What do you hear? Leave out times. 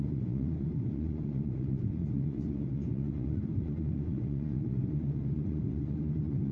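Steady low rumble of a Boeing 737-800's engines and airflow, heard from a window seat inside the cabin in flight.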